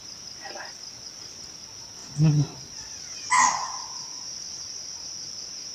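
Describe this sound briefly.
Insects trilling steadily on one high thin note.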